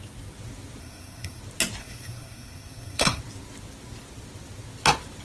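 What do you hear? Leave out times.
Metal spoon clinking against the side of a glass bowl while stirring a milky fruit dessert.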